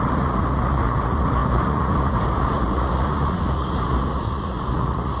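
Wind buffeting the microphone in a steady, loud rumble, with surf washing onto the beach.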